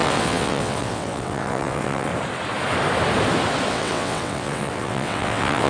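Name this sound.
surf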